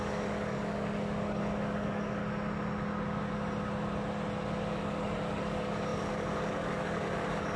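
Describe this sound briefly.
Steady hum of vehicle engines and traffic, with a constant low drone and no sudden sounds.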